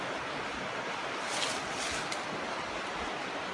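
Creek water running steadily as a soft, even rush, with a brief rustle about halfway through.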